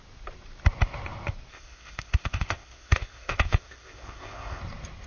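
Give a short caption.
Irregular sharp clicks and light knocks, some in quick runs of several, a few with a dull thud beneath: the handling of pliers and tackle as hooks are worked out of a freshly caught fish on a small boat.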